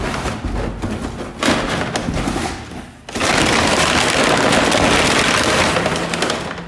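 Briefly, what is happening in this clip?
A cardboard box being opened by hand: crinkling and knocking of the cardboard.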